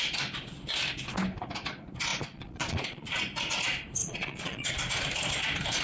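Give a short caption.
Hands handling and fitting the metal rails and brackets of a conveyor.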